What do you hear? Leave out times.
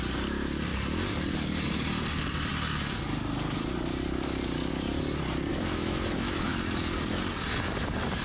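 Engine of an off-road vehicle on a trail ride, running continuously under load with the revs rising and falling, amid a light clatter.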